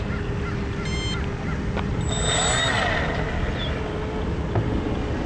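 Wind rumbling on the microphone under a faint steady hum, with scattered short bird calls and one louder call about two seconds in.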